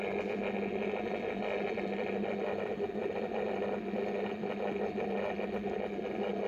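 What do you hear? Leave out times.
A motor running with a steady hum that does not change.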